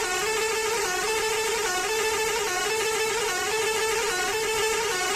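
A Pakistani bus pressure horn (air horn) sounding loudly without a break, its several tones shifting in a repeating pattern about once a second.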